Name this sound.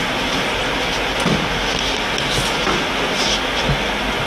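footsteps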